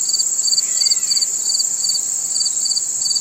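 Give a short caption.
Insect chorus.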